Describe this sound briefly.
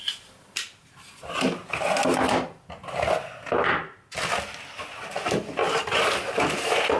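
Cardboard box and plastic packaging being handled: rustling and crinkling in irregular bursts, with clicks and knocks as the parts are taken out and set down on a wooden desk.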